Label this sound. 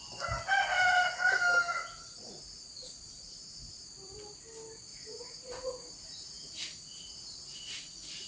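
rooster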